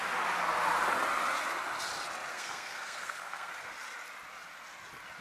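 A car passing by: tyre and engine noise swells to a peak about half a second in, then fades away over the next few seconds.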